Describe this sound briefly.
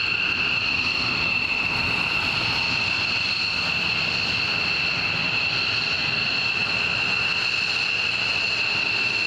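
F-15 Eagle fighter jets taxiing, their twin turbofan engines at low taxi power: a steady high-pitched whine of two held tones over an even rushing noise.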